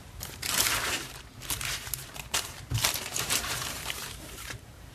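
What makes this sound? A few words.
plastic wrapping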